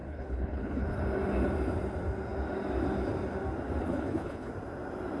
Sound effects > Vehicles
tram sunny 06
A recording of a tram passing by on Insinöörinkatu 41 in the Hervanta area of Tampere. It was collected on November 12th in the afternoon using iPhone 11. The weather was sunny and the ground was dry. The sound includes the whine of the electric motors and the rolling of wheels on the tracks.
motor, sunny, tram